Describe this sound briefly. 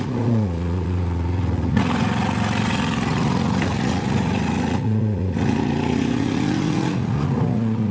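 Engines of two demolition-derby cars, a Buick and a Saturn, revving hard and unevenly, their pitch rising and falling again and again as the cars shove against each other.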